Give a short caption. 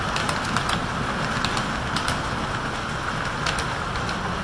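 Model railroad freight cars rolling past on the track: a steady rolling hum with irregular light clicks as the wheels cross the track.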